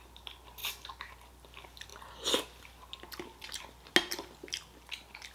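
Close-miked eating of pork congee from a ceramic spoon: wet chewing and mouth smacks in short irregular clicks, with a sharp click a little past three and a half seconds in.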